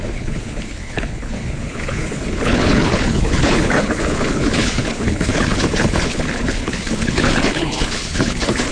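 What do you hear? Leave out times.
Mountain bike rolling fast down leaf-covered dirt singletrack: the tyres hiss and crunch through dry leaves and the bike rattles over rocks and bumps, with wind noise on the microphone underneath.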